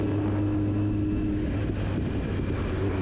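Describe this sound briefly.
Kawasaki Z900 inline-four motorcycle engine running on the move at fairly steady revs.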